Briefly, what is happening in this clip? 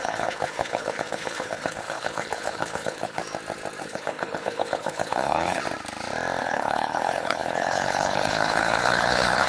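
Small two-stroke engine on a motorized Huffy bicycle running while the bike is ridden.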